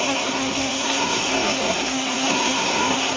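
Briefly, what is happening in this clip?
Countertop electric blender running steadily, blending beetroot with water, with a constant motor hum over the whirring of the liquid.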